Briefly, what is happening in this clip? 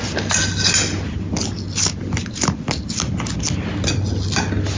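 Light rubbing and scraping with scattered small clicks and taps as nail-stamping tools are handled, beginning with a metal stamping plate being wiped with a lint-free pad.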